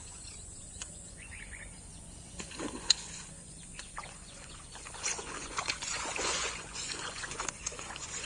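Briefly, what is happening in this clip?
Water splashing in short bursts from a hooked snakehead thrashing at the surface.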